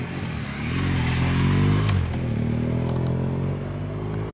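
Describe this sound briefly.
Motorcycle engines running loudly.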